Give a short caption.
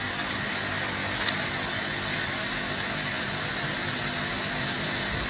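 Aquarium filter running.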